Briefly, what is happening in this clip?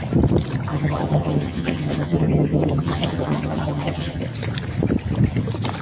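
Wind buffeting the microphone of a kayak moving on the water, with irregular splashing and knocks of water against the hull.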